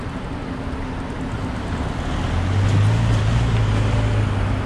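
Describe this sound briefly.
Street traffic noise.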